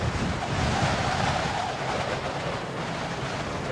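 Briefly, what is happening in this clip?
Sea surf.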